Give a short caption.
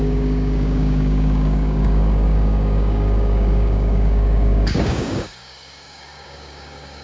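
Kaeser M27 mobile compressor's Kubota diesel engine running at a steady speed.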